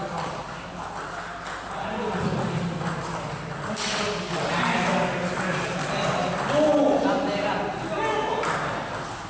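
Table tennis balls clicking off bats and the table in rally play, over people talking in the background of a hall.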